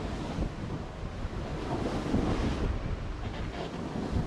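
Wind buffeting the microphone over the steady rush of water streaming along the hull of a sailboat under sail.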